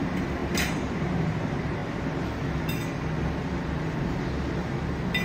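Four light metallic clinks, each with a brief ringing tone, spaced one to two and a half seconds apart, as a playing kitten knocks against metal. A low steady hum runs underneath.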